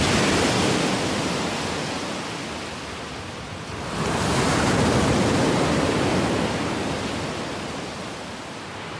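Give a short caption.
Small waves breaking and washing up a pebble beach.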